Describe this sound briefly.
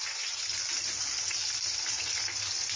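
A few faint clinks and knocks.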